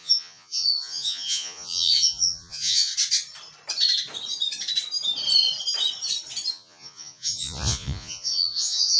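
Canaries and other small aviary finches chirping and twittering close by, with wing flutters as they flit on and off the seed heads. A brief low thump sounds about seven and a half seconds in.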